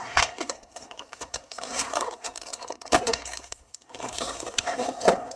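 A metal Pokémon trading card tin being handled and opened: irregular sharp clicks and knocks of the tin, with stretches of rustling.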